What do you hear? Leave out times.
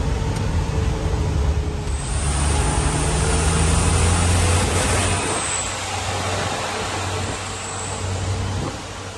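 Truck's diesel engine droning, heard from inside the cab while driving.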